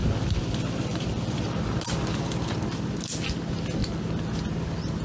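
Sharp snaps of twigs and fruit stems breaking in a fruit tree as fruit is picked: three distinct cracks, about half a second, two seconds and a bit over three seconds in, the first with a low thump.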